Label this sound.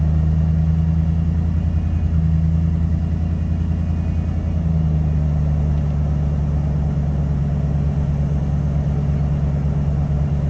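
truck engine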